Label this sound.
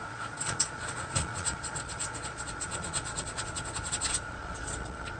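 contact scrubbing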